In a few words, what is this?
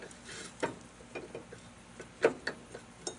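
wrench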